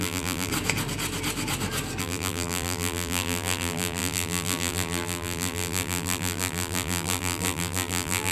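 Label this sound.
scrubbing sponge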